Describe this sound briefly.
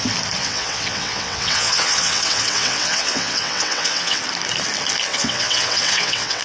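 Battered cauliflower florets deep-frying in hot oil in a kadai: a steady, vigorous sizzle with fine crackling.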